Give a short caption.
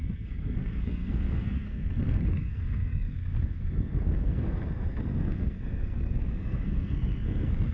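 Wind buffeting the microphone of a moving Suzuki V-Strom motorcycle.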